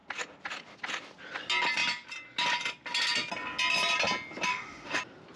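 A few regular clicks, about three a second, then loud metal clanks with a ringing tail as a steel jack stand is set in place and adjusted under the car.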